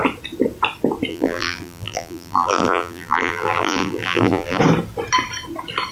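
Close-up eating sounds: irregular wet smacking, sucking and chewing as a soft, fatty slab of meat in sauce is bitten into and chewed.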